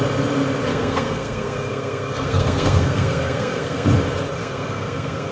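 Steady low rumble inside a car's cabin, with a couple of brief low thumps about three and four seconds in.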